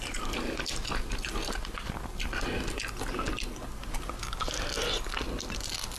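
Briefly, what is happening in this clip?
Close-miked eating of spicy crayfish tails: many sharp clicks and crackles from the shells being cracked and peeled by hand, mixed with biting and wet chewing of the meat.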